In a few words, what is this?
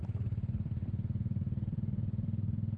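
motorcycle engine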